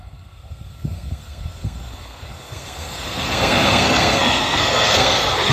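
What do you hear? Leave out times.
A level-crossing warning bell dings in a repeating pattern.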